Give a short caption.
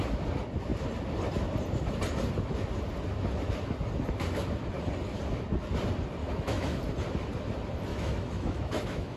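Express train running at speed across a riveted steel truss bridge: a steady rumble of wheels and coach, with frequent sharp clicks from the wheels passing rail joints.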